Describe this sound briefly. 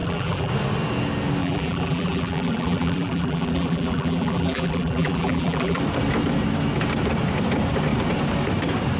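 Doosan DX235LCR excavator's diesel engine running steadily under hydraulic load.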